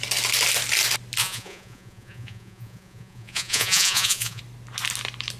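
Foil-lined wrapper of a protein bar crinkling as it is opened and handled. It comes in several bursts, with a lull of about two seconds partway through.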